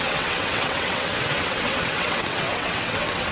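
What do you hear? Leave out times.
Rushing water of a waterfall pouring over artificial rockwork: a steady, even splashing roar.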